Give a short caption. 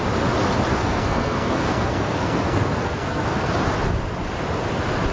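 Loud, steady rushing of a fast stream running through white-water rapids.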